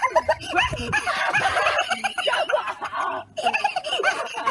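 People laughing in quick runs of short repeated bursts, mixed with some speech. The sound cuts out for a moment about three and a half seconds in, then the laughter and talk resume.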